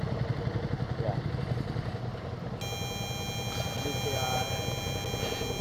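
Motorcycle engine idling with a steady, evenly pulsing low rumble.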